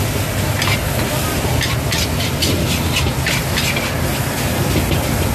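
Metal cooking utensils clinking and scraping against cookware at a street-food stall: about a dozen sharp, irregular clinks over a steady low hum.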